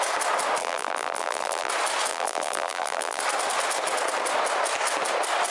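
Paintball markers firing in a continuous rapid stream of sharp pops, many shots a second, without a pause.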